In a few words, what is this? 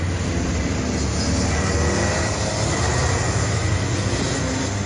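go-kart engine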